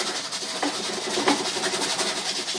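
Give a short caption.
Bristle brush scrubbing oil paint onto a stretched canvas.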